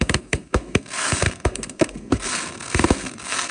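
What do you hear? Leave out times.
A barrage of size-1.2 roman candles firing together: rapid, irregular bangs of shots launching and stars bursting overhead, with crackling between the reports.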